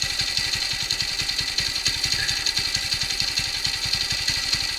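Single-cylinder engine of a TVS Apache RTR 200 idling unevenly, without a steady rhythm, while the carburettor's fuel screw is turned out. The mixture has been set too lean, so the idle is erratic and the revs do not hold steady.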